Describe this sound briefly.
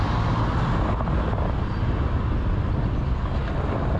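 Wind buffeting the microphone of a handlebar-mounted GoPro on a moving bicycle, over a steady rumble.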